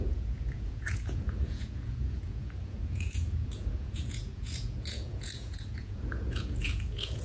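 Baby monkey biting and chewing a piece of raw green vegetable: faint, crisp crunching clicks, a few at first and then quick and dense from about three seconds in.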